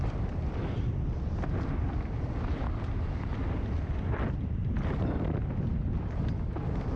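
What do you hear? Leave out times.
Heavy wind buffeting on an action camera's microphone during a fast descent on a Specialized Turbo Levo e-mountain bike, with the tyres and bike rattling and knocking over the rough trail. The noise is loud and continuous, easing briefly a few times.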